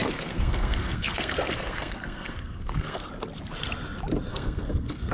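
Choppy water lapping against a plastic fishing kayak's hull, with wind rumbling on the microphone and scattered small clicks and knocks.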